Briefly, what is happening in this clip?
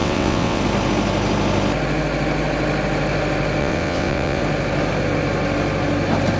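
Sonalika RX 55 HP DI tractor's diesel engine running steadily while its hydraulics tip the loaded trolley.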